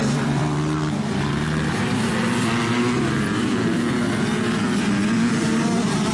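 Small two-stroke 85cc motocross bike engines racing, with more than one engine heard at once. Their pitch rises and falls as riders work the throttle and shift gears, with a rising rev near the end.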